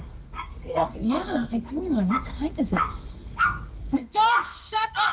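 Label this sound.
dog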